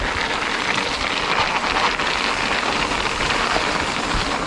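Wind rush and tyre noise from an electric mountain bike riding a trail, picked up on an action camera's microphone, a steady rushing hiss with small rattles and knocks from the bike.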